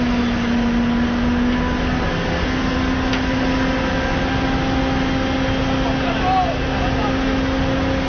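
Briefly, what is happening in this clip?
A workboat's diesel engine running steadily with a low pulsing throb.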